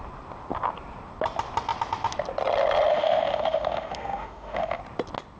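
Paintball markers firing: a sharp snap, then a rapid string of pops at about ten a second, like a fast-firing marker. A stretch of rough scraping noise follows, then two sharp cracks near the end.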